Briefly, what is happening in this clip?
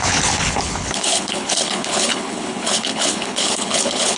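Hands squeezing and tossing shredded fresh cabbage mixed with wet sauerkraut: a faint, irregular crunching and rustling of the shreds.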